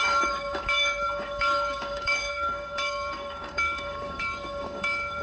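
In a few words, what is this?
bell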